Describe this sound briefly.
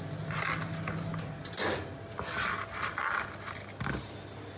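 Chopped raw cauliflower pieces being scooped by hand off a plastic chopping board and dropped onto a foil-lined baking tray. The scraping and clattering comes in several separate bursts.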